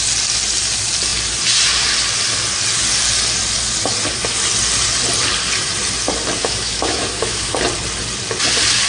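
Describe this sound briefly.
Chilli-tomato masala sizzling in hot oil in a metal kadhai, a steady frying hiss.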